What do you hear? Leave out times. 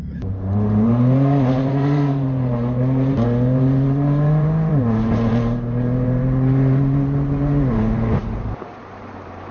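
BMW M4 F82's twin-turbo straight-six through a straight-piped AWE Track exhaust, heard from inside the cabin, pulling hard up through the gears. The pitch climbs and drops suddenly at each shift, with stretches of steadier cruising in between and sharp cracks at several shifts and lifts.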